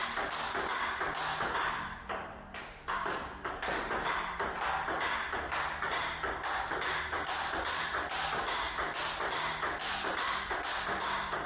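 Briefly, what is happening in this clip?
Table tennis rally.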